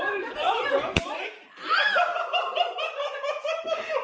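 People laughing hard, the second half a quick, rhythmic run of laughs, with one sharp click about a second in.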